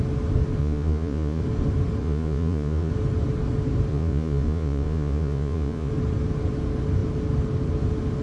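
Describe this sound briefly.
Class 450 Desiro electric multiple unit heard from inside the passenger saloon while running.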